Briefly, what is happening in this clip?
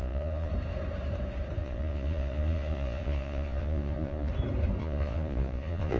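Electric commuter train running, heard from inside the front car: a steady rumble of wheels on rail with a continuous mid-pitched hum that wavers slightly in pitch, and a few faint clicks.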